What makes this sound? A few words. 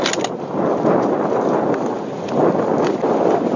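gunshot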